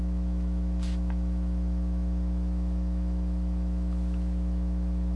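Steady electrical mains hum with a stack of higher overtones, loud throughout. A brief soft hiss comes about half a second in.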